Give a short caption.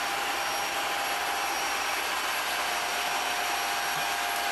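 A Dreame H11-series cordless wet-dry floor washer switches on and runs steadily, its motor giving a steady whine over a rushing sound. It is scrubbing dried-on mud off tile.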